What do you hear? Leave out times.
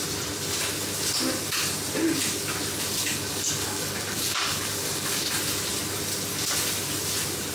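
A metal spatula scraping and clacking irregularly against a wok as pork is stirred over a gas flame.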